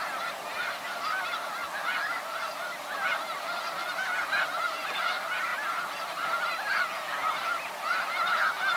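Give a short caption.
A large flock of snow geese calling: a dense, unbroken chorus of many overlapping honks.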